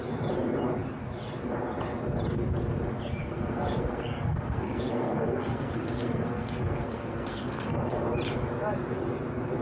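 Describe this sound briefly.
A horse's hooves thudding on grass as it trots and canters in a circle.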